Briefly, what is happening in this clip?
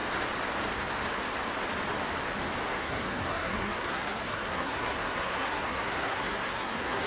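Steady rain falling, with low rolls of thunder.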